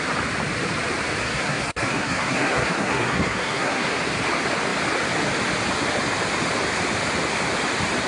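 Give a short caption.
Steady rushing of river water pouring over a wide waterfall and its stepped cascades.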